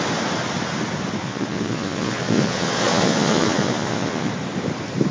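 Ocean surf washing in, with wind buffeting the microphone; a surge of wave wash hisses through around the middle.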